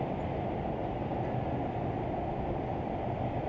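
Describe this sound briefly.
Steady low rumble of heavy machinery.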